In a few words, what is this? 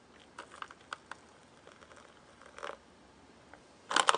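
food pouch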